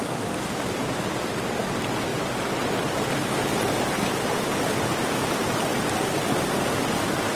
On a small dam. The sound of the water rushing down the dam wall as a small water fall. In the background a group of ducks. A dog barking in the more far distance and some cars passing by on the riverside roads.
Vianden, kleiner Damm
Auf einem kleinen Damm. Das Geräusch des Wassers, wie es die Kante wie ein kleiner Wasserfall hinabrauscht. Im Hintergrund eine Gruppe Enten. Ein Hund bellt in etwas weiterer Entfernung und einige Autos fahren auf den Uferstraßen vorbei.
Vianden, petit barrage
Sur un petit barrage. Le bruit de l’eau qui traverse le mur du barrage en formant une petite chute d’eau. Dans le fond, on entend un groupe de canards. Plus loin, on entend un chien aboyer et des voitures roulant sur les routes qui longent la rivière.
Vianden, Luxembourg, 18 September 2011